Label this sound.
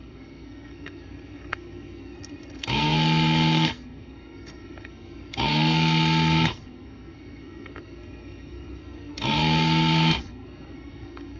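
desoldering pump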